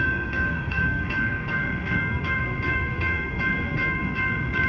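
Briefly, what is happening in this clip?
Freight train of coal hopper cars rolling past with a steady low rumble of wheels on rail. Over it, the grade-crossing warning bell rings on without a break in quick, even strokes.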